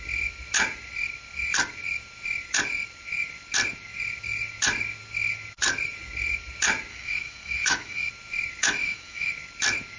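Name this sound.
clock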